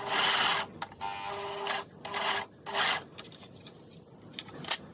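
Overlocker (serger) running in about four short bursts with no fabric in, drawing knotted new threads through the loopers and toward the needles. It then stops, with a single sharp click near the end.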